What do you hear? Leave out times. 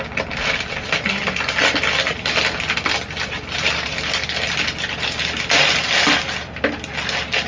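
Packaging crinkling and rustling as it is handled and opened by hand.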